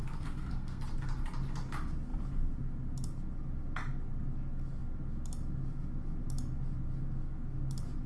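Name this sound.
computer keyboard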